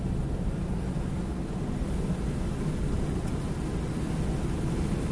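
Suzuki Swift Sport ZC33S with its K14C 1.4-litre turbocharged four-cylinder engine accelerating hard down a straight, heard as a steady low rumble of engine, tyre and wind noise.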